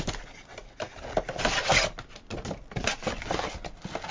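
Cardboard trading-card box being handled and opened, its inner cardboard tray of packs sliding out: a run of short, irregular scrapes, rustles and taps, opening with a sharp click.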